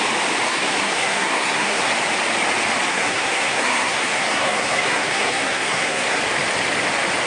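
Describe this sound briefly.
Mountain stream running over rocks and small cascades into a shallow pool: a steady rush of flowing water.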